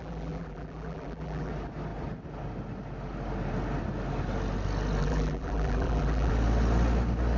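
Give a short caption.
A WWII Jeep's four-cylinder engine running as the Jeep drives along, heard from inside the open vehicle over wind and road noise.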